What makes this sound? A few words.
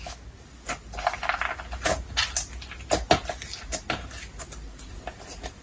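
slime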